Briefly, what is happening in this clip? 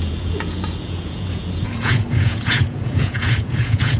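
Stone roller being worked back and forth over a wet flat grinding stone, grinding dry red chillies and cumin.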